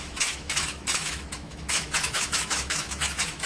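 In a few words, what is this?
knocking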